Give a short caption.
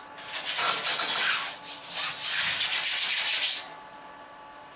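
Paint being rubbed onto a large stretched canvas, laying down the ground colour: scratchy scrubbing strokes in three spells.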